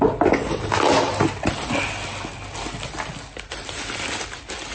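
Cardboard mailer box being opened and handled, with two loud rustles in the first second or so, then the softer crinkling of a plastic parts bag being lifted out.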